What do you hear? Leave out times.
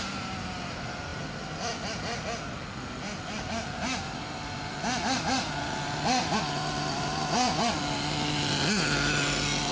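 Small nitro engine of a VRX-2 RC buggy idling, with repeated short throttle blips that make the pitch rise and fall. The engine is being broken in on gentle throttle.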